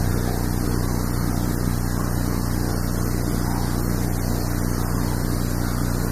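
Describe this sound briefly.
Steady low electrical hum with hiss from the recording.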